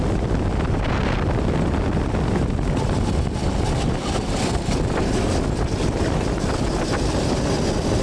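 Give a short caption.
Go-kart engine running under load as the kart is driven round the track, its pitch slowly rising and falling with speed. Heavy wind noise on the on-board microphone.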